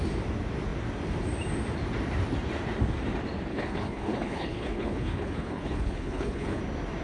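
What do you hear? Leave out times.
R46 subway car running along the track, heard from inside the car: a steady, loud rumble of wheels on rails and car body, with no stop or change through the stretch.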